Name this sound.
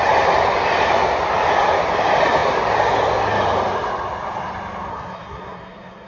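train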